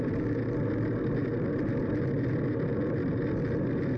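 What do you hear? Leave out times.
Steady wind and road noise on a bicycle-mounted camera's microphone while riding a fixed-gear bike on asphalt, an even rushing drone with no breaks.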